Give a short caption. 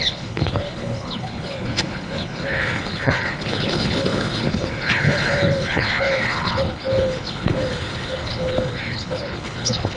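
Several birds calling.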